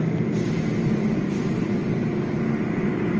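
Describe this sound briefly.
Automatic car wash running: soft-cloth brushes swishing over a car amid spraying water and foam, over a steady machinery hum.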